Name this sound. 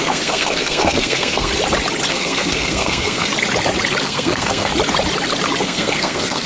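aquarium filter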